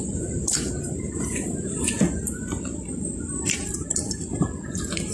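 Scattered small clicks and wet squishes of someone eating green mango by hand, her fingers working the slices and dip in a bowl. There are about half a dozen separate ticks, with no steady rhythm.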